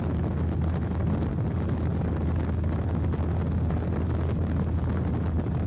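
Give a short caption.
Steady wind rush over a handlebar-mounted microphone at motorway speed, over the constant low drone of a Triumph Tiger 1050's three-cylinder engine cruising at steady revs.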